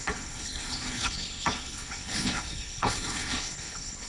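Crickets chirring steadily at a high pitch, with about half a dozen sharp taps at irregular intervals.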